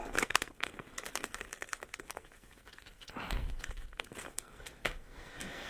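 Plastic seasoning packet crinkling and crackling as it is handled, in irregular clicks, while seasoning is added to the potatoes. A dull low bump about three and a half seconds in.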